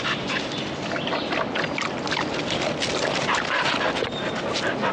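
English springer spaniel running through dry fallen leaves, its paws crunching and rustling the leaf litter in quick, irregular steps that grow louder as it comes close, loudest about four seconds in.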